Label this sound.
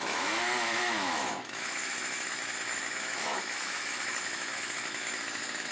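string trimmer engine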